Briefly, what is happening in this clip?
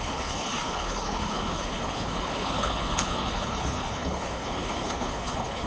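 Level crossing gates clanking as they are swung across the railway.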